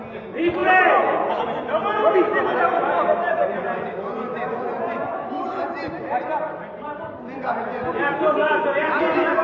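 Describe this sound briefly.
Players' voices calling and chattering, echoing in a large indoor sports hall.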